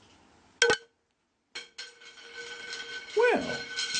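Metal shaving-soap tin being opened: a sharp metallic clink about a second in, then a steady squeal that bends near the end as the lid is worked off the tin.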